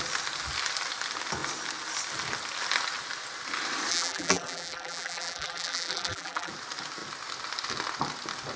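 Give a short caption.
Chicken noodle stir fry sizzling in a wok over a gas flame, with a spatula scraping and knocking against the pan at irregular moments as the noodles are tossed and mixed.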